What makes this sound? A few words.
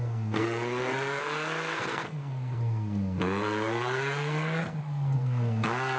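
car engine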